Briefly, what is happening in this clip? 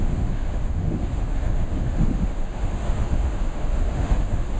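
Water jetting from a row of dam spillway gates and crashing into churning white tailwater: a steady, unbroken rush of falling water.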